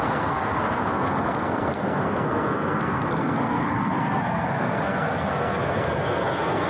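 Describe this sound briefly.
Airbus A340-300's four jet engines at go-around power: a loud, steady rushing roar as the airliner climbs away overhead.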